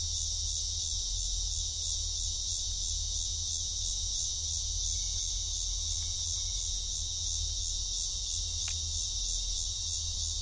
Liberty Rd, Houston, TX, USA - Bugs trains Liberty Road Summer 2021
Texas, United States, September 2021